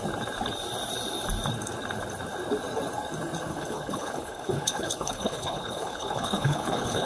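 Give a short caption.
Muffled underwater ambience: a steady bubbling, crackling hiss from scuba divers' exhaled air, with a few faint clicks.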